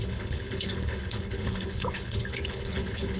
Muzej norosti, Museum des Wahnsinns, courtyard, Trate, Slovenia - rain, inside of the temporary fontain